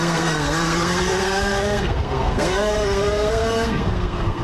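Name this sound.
motocross bike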